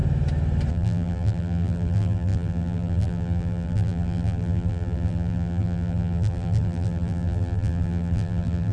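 Steady low drone of an idling truck engine, with faint scattered clicks from a utensil working mashed potatoes in a foil pan.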